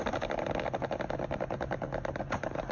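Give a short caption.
Skateboard wheels rolling hard over brick paving, a steady rumble with a rapid clatter from the joints.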